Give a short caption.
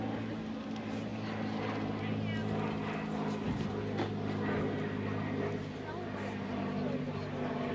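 A steady, low motor hum that shifts in pitch a few times, with faint voices talking behind it.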